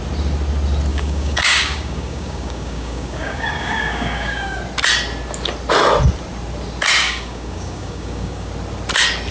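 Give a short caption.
A lighter being struck over and over to burn the cut rope ends.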